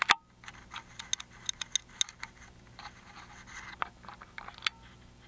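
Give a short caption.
Lock pick probing the magnetic spool pins of a Miwa EC cylinder lock under tension: irregular small metallic clicks and scrapes from inside the keyway.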